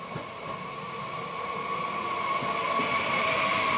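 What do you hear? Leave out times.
SNCF TER AGC bi-mode multiple unit of the B 81500 series pulling into a station stop.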